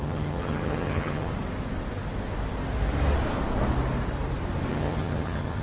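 City street traffic: cars driving past through an intersection, a steady wash of engine and tyre noise that swells about two and a half seconds in as a car passes close by.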